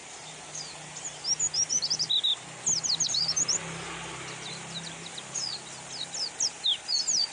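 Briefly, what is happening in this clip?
White-eye (pleci) singing.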